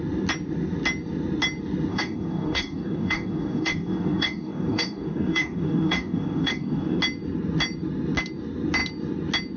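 Steady rhythm of hand-hammer blows on red-hot leaf-spring steel lying on an anvil, about two ringing strikes a second, as the bar is drawn out to thickness. A steady low rumble runs underneath, and the strikes stop near the end.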